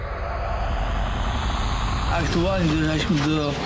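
Loud, steady outdoor rumbling noise, heaviest in the low end, like wind on the microphone or passing traffic. A man's voice comes in about two and a half seconds in.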